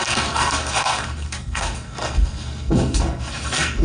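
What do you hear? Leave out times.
Eggs cracked against a stainless steel mixing bowl and other kitchen handling: a string of sharp knocks and clicks.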